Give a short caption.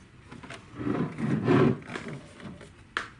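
Handling noises.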